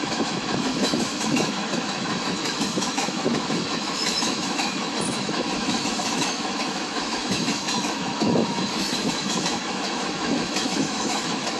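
CPKC freight train's cars rolling past on the rails, a steady rumble of wheels on track.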